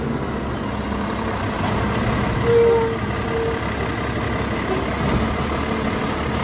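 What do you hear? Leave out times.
Mack LEU garbage truck's diesel engine being revved hard, its pitch rising and falling in several long swells while the McNeilus side-loader's hydraulic arm and packer work. There are several short sharp hisses and knocks in between.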